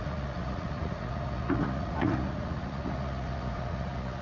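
Hitachi ZX350H-3 hydraulic excavator's six-cylinder diesel engine running steadily with a hydraulic whine as the boom and bucket move. There are two knocks from the machine near the middle, about half a second apart, and the second is the loudest.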